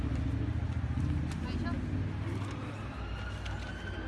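Street traffic with crowd chatter: a passing vehicle's low engine rumble, strongest in the first half, then an emergency-vehicle siren coming in about two-thirds of the way through, its wail slowly rising in pitch.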